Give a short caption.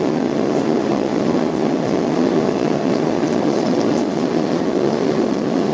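Steady cabin noise of a jet airliner in flight, heard from a window seat: an even, low rush of engines and airflow.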